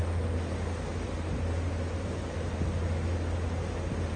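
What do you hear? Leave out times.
Boat running steadily under power: a deep, even engine drone with a steady hum above it, mixed with the rushing of the churning wake and wind.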